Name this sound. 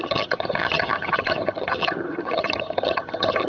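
bicycle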